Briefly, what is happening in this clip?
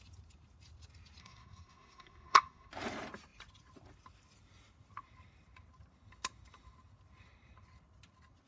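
Scattered metallic clicks, taps and knocks of bolts and a bolt-on engine accessory being fitted by hand into a crowded engine bay.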